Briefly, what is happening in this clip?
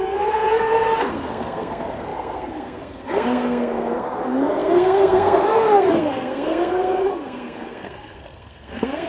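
The brushless electric motor of a Deltaforce 35 RC speedboat whines through several throttle bursts, its pitch climbing and falling on each run. Quieter gaps fall between the bursts.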